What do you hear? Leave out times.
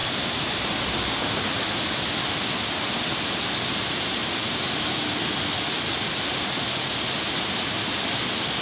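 Water pouring over the long weir of Kodiveri Dam.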